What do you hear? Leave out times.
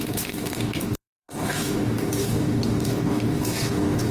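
Whole spices (dried red chillies, bay leaves and fennel seeds) sizzling in hot mustard oil in a kadai while a spatula stirs them, its edge clicking and scraping on the metal pan.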